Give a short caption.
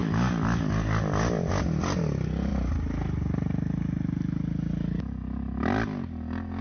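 Sport ATV engines revving hard and easing off again and again in surges as the quads climb a loose dirt hill, with dirt and stones scraping and clattering under the tyres.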